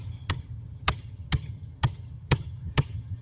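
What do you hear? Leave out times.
Basketball dribbled on an outdoor concrete court.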